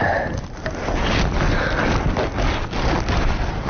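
Fishing rod being slid into a plastic rod holder on a kayak: scattered light knocks and rubbing from the rod and holder, over a low steady rumble.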